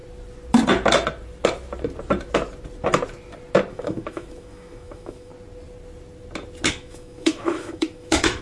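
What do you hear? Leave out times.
Plastic snap-lock lid being fitted onto a glass food storage box.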